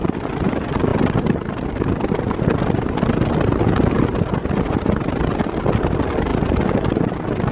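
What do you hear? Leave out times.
Arno Silence Force VD40 40 cm fan running at its maximum speed.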